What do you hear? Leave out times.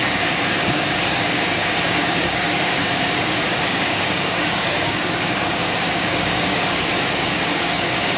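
Large log band saw at a sawmill running steadily: a low motor hum under a steady high hiss.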